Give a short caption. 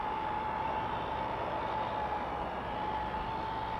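Nitro Z21 RC bass boat's motor running with a steady high whine over a steady rushing noise as the boat trolls slowly across the water.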